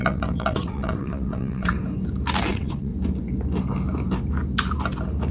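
Close-miked chewing of crunchy hard-shell corn tacos: faint, scattered crunches with a longer crackling crunch about two seconds in.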